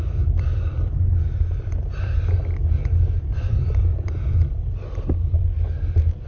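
Steady low rumble of wind and road vibration on a bicycle handlebar camera's microphone, with a cyclist's hard breathing in rhythmic gasps about every half second to second and a few light clicks: a rider labouring up a steep climb.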